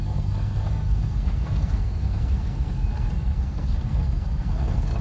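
A car being driven, heard from inside the cabin: a steady low rumble of engine and road noise.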